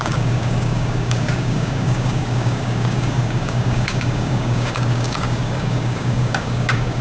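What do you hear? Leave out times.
Metal spatula and knife tapping and scraping on a metal wire cooling rack and waffles: scattered, irregular clicks, over a steady low hum of kitchen machinery.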